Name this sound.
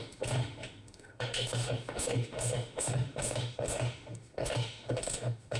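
ratchet wrench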